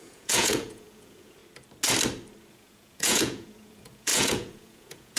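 Antique manual typewriter typed slowly, one key at a time: five single keystrokes about a second apart, each one a type bar striking the platen.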